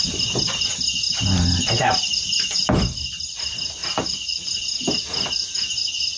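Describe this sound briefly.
Steady chorus of night insects, a rapid pulsing trill in several high bands, with scattered short knocks and clicks from things being handled close by.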